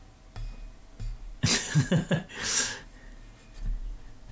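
A man's short laugh, about one and a half seconds in: a few quick voiced pulses and then a breathy exhale, over a low room hum.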